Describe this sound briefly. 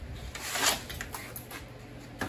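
A hand tool scraping and rubbing over the surface of a freshly de-molded cast angel statue, with irregular knocks and clatters of tools and handling on the wooden workbench.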